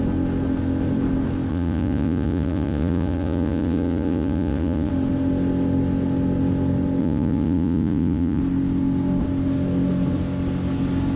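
A kayak's small motor drives the boat at a steady pace, its pitch holding level, with wind and choppy-water noise underneath.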